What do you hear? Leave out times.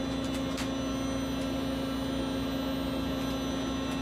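Steady hum of a Daewoo Puma TT2000SY CNC lathe running.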